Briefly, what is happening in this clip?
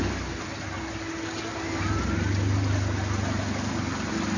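A vehicle's engine running as it moves slowly through deep floodwater.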